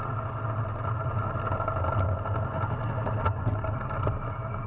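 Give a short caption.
Drift trike rolling fast down an asphalt road: a steady rumble and hum from the wheels on the tarmac.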